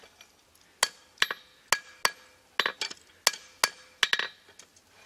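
Blacksmith's hammer striking a hot iron chest hinge on the anvil to straighten it: about eleven blows at roughly two a second, starting about half a second in, each with a short metallic ring from the anvil.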